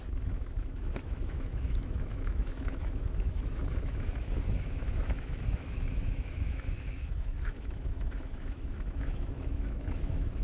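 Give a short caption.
Mountain bike riding on a dirt trail, heard from a bike-mounted action camera: wind on the microphone and tyre rumble, with scattered small knocks and rattles from the bike.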